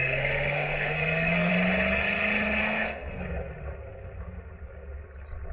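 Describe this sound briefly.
Supercharged Corvette C7 V8 heard right at its exhaust tips, accelerating with the pitch climbing steadily.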